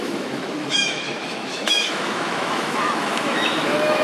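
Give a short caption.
Outdoor forest ambience.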